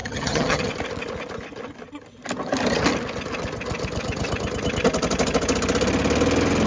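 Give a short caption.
Briggs & Stratton 125cc engine on a Murray push mower being pull-started.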